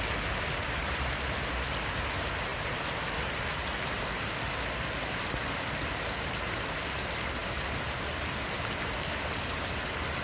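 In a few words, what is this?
river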